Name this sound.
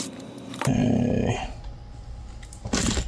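electric screwdriver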